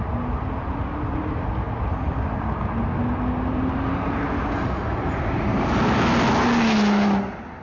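BMW E46 with a swapped-in N55 turbocharged straight-six accelerating toward and past, its engine note slowly climbing in pitch on the approach. It is loudest as it goes by, then the pitch drops and the level falls off sharply about seven seconds in as it pulls away.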